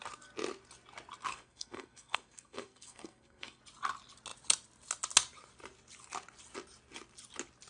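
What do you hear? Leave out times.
Hard ice being bitten and chewed, a run of irregular crisp crunches and cracks.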